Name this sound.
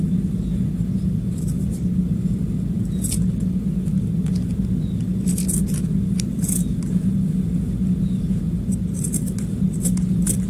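scissors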